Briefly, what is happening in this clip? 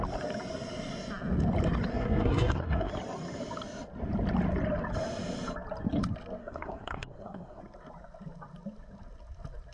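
Scuba diver breathing underwater through an Atomic regulator.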